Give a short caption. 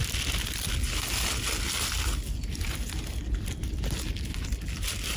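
Gloved hands pulling a spent cabbage plant out of a raised bed by its roots and handling its dry leaves and soil: faint rustling and crackling.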